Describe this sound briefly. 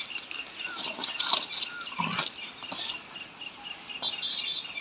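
Rottweiler puppy tugging, shaking and dragging a strip of fabric over concrete in play: irregular flapping and scuffling noises with light paw steps.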